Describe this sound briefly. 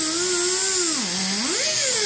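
High-speed power tool spinning a Scotch-Brite Roloc surface-conditioning disc against a metal gasket surface, cleaning it flat. Its whine sags in pitch each time the disc is pressed into the work and climbs back when eased off, over and over.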